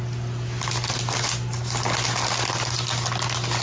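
White plastic poly mailer crinkling as hands pull it open, starting about a second in, over a steady low hum.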